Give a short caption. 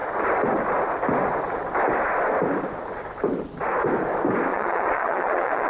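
Battle gunfire.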